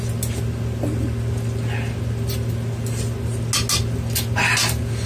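Spoon clinking against a soup bowl a few times, bunched about three and a half to four and a half seconds in, over a steady low hum.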